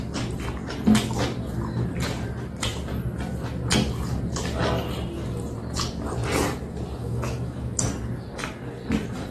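Close-miked chewing of a mouthful of food, with wet lip-smacks and mouth clicks coming at irregular intervals over a low steady hum.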